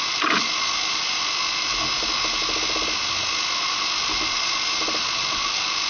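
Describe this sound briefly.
Underwater ambience through a camera: steady hiss with a faint constant whine.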